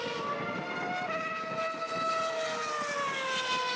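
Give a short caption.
Formula One cars' 2.4-litre V8 engines running at very high revs as they pass on the circuit, one car after another. The pitch falls in long slides several times and climbs again between them.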